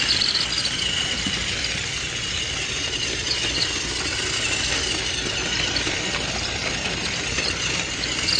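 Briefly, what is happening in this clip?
A small electric motor running steadily with a high whine and a light rattle, typical of a battery-powered toy train on plastic track.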